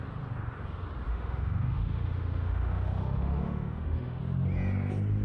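Road traffic: car engines and tyres passing close by, a steady low rumble that gets louder about one and a half seconds in.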